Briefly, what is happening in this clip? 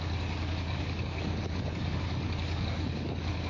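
Mekong river cruise boat's engine running steadily under way: a constant low drone that does not change, with water rushing past the hull.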